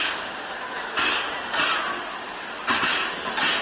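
Exhaust chuffs of a TKt48 steam tank locomotive pulling away slowly, about five sharp chuffs at an uneven beat.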